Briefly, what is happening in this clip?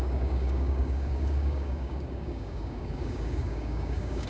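Heavy truck engine running, heard from inside the cab as the truck pulls away.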